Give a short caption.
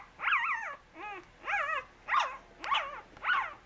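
Newborn Labradoodle puppies squealing and whining.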